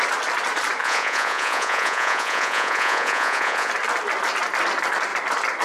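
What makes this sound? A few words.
applause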